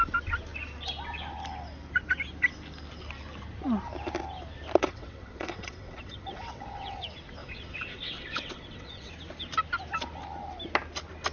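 Chewing and gnawing on a spare rib, with sharp mouth clicks and smacks scattered throughout. Chickens cluck in the background, several short calls a few seconds apart, with small birds chirping.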